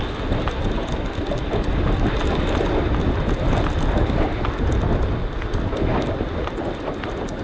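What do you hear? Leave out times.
Conventional fishing reel being cranked steadily, its gears giving a continuous whirring rattle over a steady low rumble.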